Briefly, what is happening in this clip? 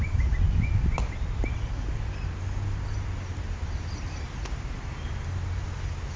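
Wind rumbling on the microphone.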